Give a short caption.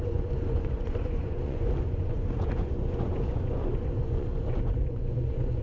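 Wind rush and road noise on a handlebar-mounted camera's microphone while cycling along a road: a steady low buffeting with a constant hum above it.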